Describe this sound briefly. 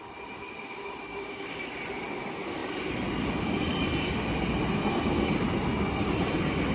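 NS VIRM double-deck electric train passing close by on the track beside the platform.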